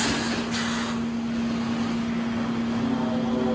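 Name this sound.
sawmill machinery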